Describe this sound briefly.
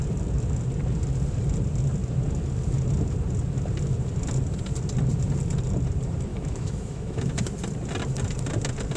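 Cabin noise of a car driving on an unpaved gravel road in wet weather: a steady low rumble of engine and tyres, with scattered small ticks throughout.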